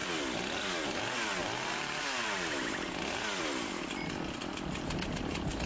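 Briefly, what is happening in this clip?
Chainsaw running, its engine note wavering up and down as it works.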